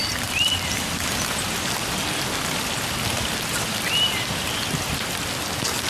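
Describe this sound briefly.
Steady rain falling on standing floodwater and wet gravel.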